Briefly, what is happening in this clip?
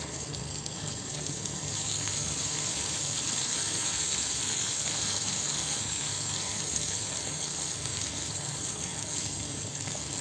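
Eggplant slices sizzling in shallow oil in a steel frying pan, a steady hiss.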